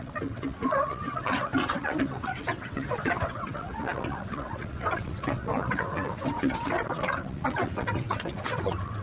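A flock of country chickens, roosters and hens, clucking and calling in many short overlapping calls, sparse at first and busier from about a second in.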